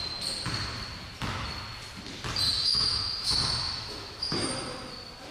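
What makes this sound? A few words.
basketball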